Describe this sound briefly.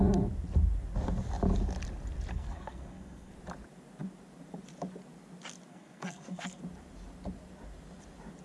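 Handling noise from a sit-on-top fishing kayak as the angler casts and works a squid jig.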